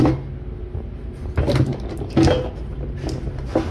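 Handling noise as an orange foam mat is laid and pressed onto a wooden jigsaw puzzle cutting die: about four short knocks and scuffs, the loudest a little after midway.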